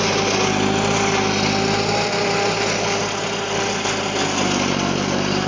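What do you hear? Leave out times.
Tractor-driven single-row forage harvester chopping maize for silage: the tractor engine and the harvester's steady tone run together, fading as the rig moves away.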